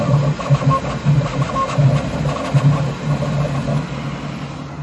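FDM 3D printer running a print, its stepper motors buzzing and whirring in quick, uneven pulses as the print head moves back and forth.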